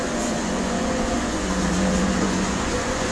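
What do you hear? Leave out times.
Steady faint mechanical hum of indoor room tone, with a low steady tone running through it, typical of a fan or air-conditioning unit.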